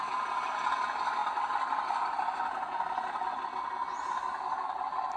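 Sound-fitted model diesel locomotive running, its recorded diesel engine sound played through the model's small onboard speaker, steady and thin with little bass.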